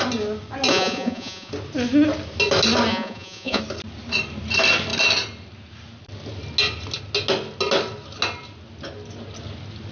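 Steel ladle knocking and scraping against a stainless steel cooking pot as chicken curry is stirred, in irregular clusters of clanks with short metallic rings. The clanking thins out near the end.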